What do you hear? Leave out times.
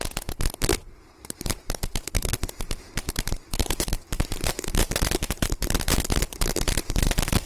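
Crackling fountain firework going off inside a plastic pipe sunk in the ground: a dense, continuous stream of sharp crackles and pops.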